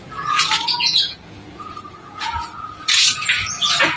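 A bird giving short, harsh squawking calls in a few bursts, the loudest about three seconds in.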